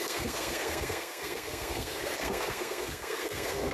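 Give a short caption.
Gusty wind buffeting the microphone over the wash of sea water against a wooden outrigger fishing boat.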